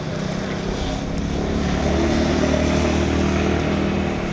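A motor vehicle's engine passing by, its steady note growing louder to a peak about two to three and a half seconds in, then fading away.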